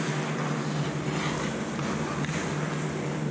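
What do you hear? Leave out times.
Ice hockey play: skates scraping and carving on the ice, with sticks and puck clacking now and then and players' voices calling out across the rink.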